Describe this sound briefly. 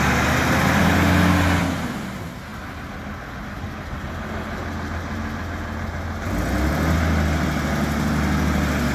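2006 Valtra T140 tractor's diesel engine running while the tractor is driven.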